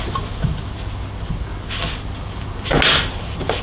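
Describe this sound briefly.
Threaded bottom bracket press being turned by hand, pushing a BB86 press-fit bottom bracket through a carbon frame's shell: irregular small clicks, creaks and metal scraping.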